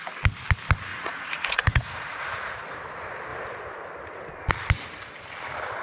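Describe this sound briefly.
Shotgun shots from several hunters firing at a passing flock of magpie geese.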